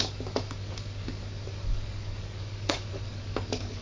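A handful of sharp clicks and short scrapes from a knife and hands on a cardboard gift box as its seal sticker is slit and the lid is worked loose, over a steady low hum.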